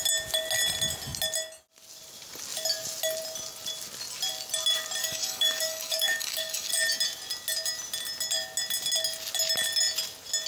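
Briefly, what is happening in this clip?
Bells on grazing cattle clanking irregularly, the same few ringing notes struck over and over.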